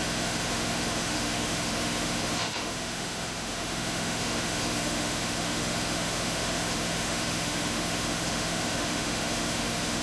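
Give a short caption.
An engine idling steadily.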